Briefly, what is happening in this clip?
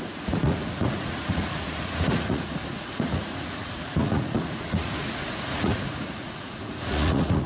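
Fireworks display.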